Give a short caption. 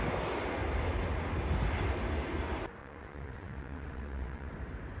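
Jet airliner on its landing approach, engine noise with a deep rumble slowly fading as it passes.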